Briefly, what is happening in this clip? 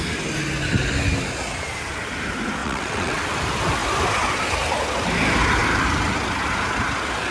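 Street traffic: cars driving past on the road alongside, their tyre and engine noise swelling and fading several times over a steady traffic hum.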